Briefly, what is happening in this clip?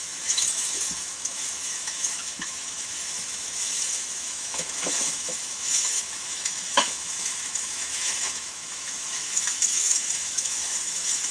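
Tall dry grass rustling and crackling continuously as bowhunters crawl through it, with a few sharp snaps of stems.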